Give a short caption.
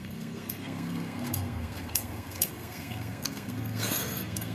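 A person eating rice and vegetable curries with the fingers from a metal plate: close chewing and mouth sounds, with many small sharp clicks and taps throughout.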